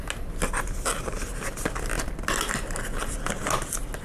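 A small blade slitting the seal on a cardboard product box, with scratchy scraping, tearing and crinkling of card and a few sharp clicks. The clicks are loudest near the end.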